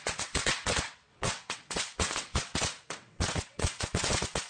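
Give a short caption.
World Class Cracker Barrel crackling ground fountain firework burning: a dense, rapid crackle of tiny pops.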